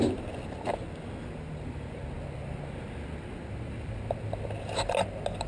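Wooden dresser being moved across the floor of a moving truck's cargo box: a quiet low rumble with a knock about half a second in and a quick cluster of louder knocks and bumps about four and a half seconds in.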